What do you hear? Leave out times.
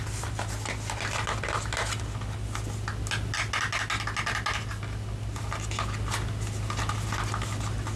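Hard parts of camera gear and its packaging being handled: irregular small clicks, taps and light clatters, some in quick clusters, over a steady low hum.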